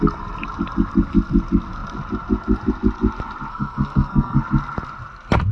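Band-powered speargun fired underwater: one loud, sharp knock about five and a half seconds in as the spear is released. Before it there is a rhythmic low pulsing in runs of quick beats, about five a second, with short gaps between runs.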